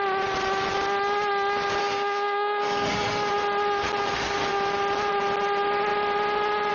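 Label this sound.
quadcopter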